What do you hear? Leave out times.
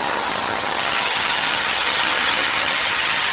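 Freight train cars rolling past: a steady rushing rumble of steel wheels on rail, with a few low thumps.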